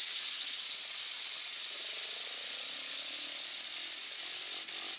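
Compressed air hissing loudly and steadily from an air compressor blow gun aimed at a fidget spinner, with a faint hum from the spinning fidget spinner under it. The air stops for a moment near the end.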